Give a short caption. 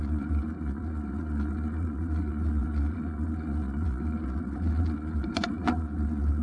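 Loud, steady wind buffeting and tyre rumble on the microphone of a camera mounted on a moving bicycle.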